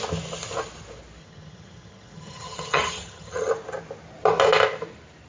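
Wires and a metal alligator clip handled and clipped onto a terminal: soft rustling, a sharp click about two and a half seconds in and a few quick clicks near the end.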